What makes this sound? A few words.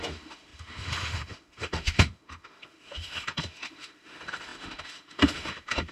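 handling noise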